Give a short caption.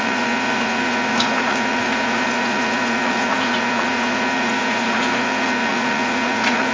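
A steady electrical hum with a few faint taps of a spatula stirring stew in a rice cooker's inner pot.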